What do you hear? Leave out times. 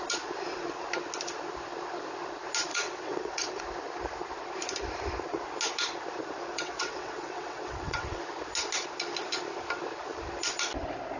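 Sharp metallic clicks and clinks, singly and in close pairs at irregular intervals, from a ratchet and hex-bit socket working the camshaft holder bolts on a Hyosung GD250's single-cylinder head. A steady low hum runs beneath.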